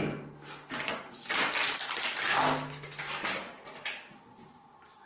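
Plastic packaging rustling and crinkling as it is handled, in several bursts that die down toward the end.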